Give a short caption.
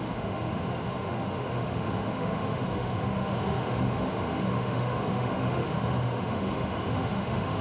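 Pink noise test signal played through a DAS Action 515A 15-inch two-way powered loudspeaker.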